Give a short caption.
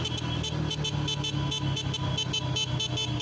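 Diesel tractor engines and a motorcycle engine running in a slow convoy.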